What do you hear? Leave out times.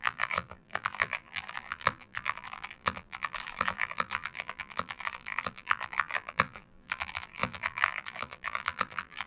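Continuous typing on a mechanical keyboard with unlubricated SKCM Orange Alps switches, an integrated aluminium plate, Apple AEK keycaps and no sound dampening: a dense run of crisp keystroke clacks, broken by a few brief pauses.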